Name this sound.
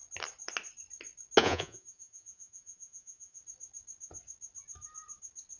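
cricket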